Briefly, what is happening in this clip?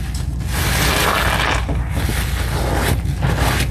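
A soap-soaked sponge squeezed and worked in a sink of thick dish-soap foam.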